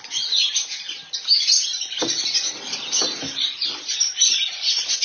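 Caged birds chirping and twittering continuously, many high chirps overlapping, with a couple of short knocks about two and three seconds in.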